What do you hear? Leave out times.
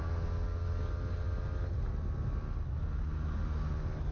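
Yamaha V3 sport bike's engine running under way, with wind and road rush.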